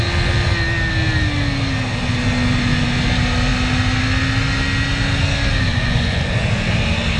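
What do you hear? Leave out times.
Sport motorcycle engine running under load.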